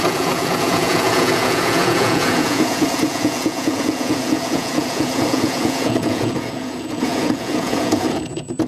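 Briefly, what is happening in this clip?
Power drill running a 2-1/8 inch Milwaukee hole saw through the truck's aluminum bed wall and its spray-on bedliner: a steady grinding whir with an uneven rasp as the teeth cut.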